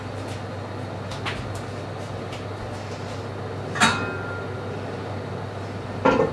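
Enamelled cast-iron pot lid clanking against a stainless steel steamer pot as it is lifted off, one sharp metallic clank with a brief ring a little past halfway, then a double knock about two seconds later as the lid is handled or set down, over a steady low hum.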